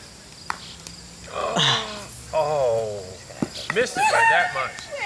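Indistinct voices of people talking and calling out at a distance, in a few short phrases, with a couple of brief sharp knocks between them.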